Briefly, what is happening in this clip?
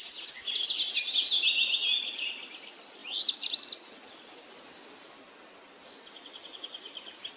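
Outdoor chorus of many small birds chirping and calling in quick, varied notes.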